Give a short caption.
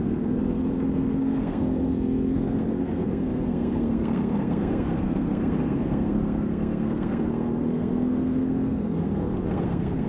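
Racing go-kart engine running at speed, heard from the kart's own onboard camera, its pitch rising and falling as it accelerates and lifts through the corners.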